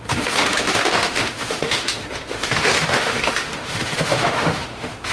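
Close crinkling and rustling made of many small crackles, as something is handled; it pauses briefly about five seconds in and starts again.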